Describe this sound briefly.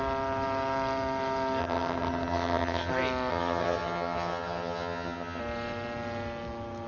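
VVRC 20cc gasoline twin engine of a radio-control model airplane running steadily in flight.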